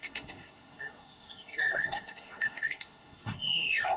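Felt-tip marker squeaking on a glass lightboard while drawing: short high squeaks that slide up and down in pitch, with a few light taps of the tip on the glass.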